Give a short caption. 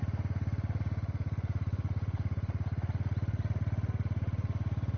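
Motorcycle engine running steadily while riding, heard from on the bike, with an even low pulsing.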